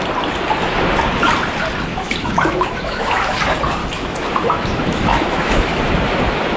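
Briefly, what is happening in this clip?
Sea water washing and lapping.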